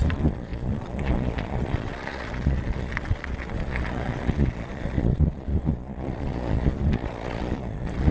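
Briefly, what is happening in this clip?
Trek Marlin 6 hardtail mountain bike rolling down a loose gravel trail: steady tyre noise on gravel, with a few sharp knocks from the bike over bumps.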